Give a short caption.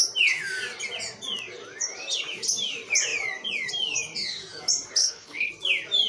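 Caged green-winged saltators (trinca-ferro) singing, with many quick downward-sliding chirps and whistles overlapping without a break.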